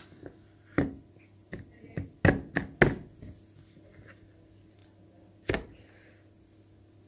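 Hands handling an unwrapped Milka Whole Nuts milk chocolate bar: a handful of sharp snaps and knocks, the loudest clustered around two and a half to three seconds in, with one more near six seconds.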